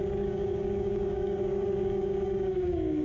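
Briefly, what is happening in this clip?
FPV racing quadcopter's brushless motors (Racestar 2205 2300 kV) and propellers whining steadily, heard from the drone's own camera with a rush of air underneath.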